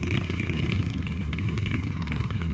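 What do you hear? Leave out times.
Trail motorcycle engine running and revving up and down as it is ridden over a trail, with short rattles and knocks throughout.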